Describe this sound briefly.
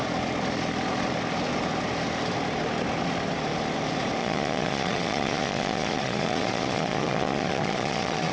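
Twin-engine go kart's two small Honda-clone single-cylinder engines running steadily under load as the kart drives along a dirt trail.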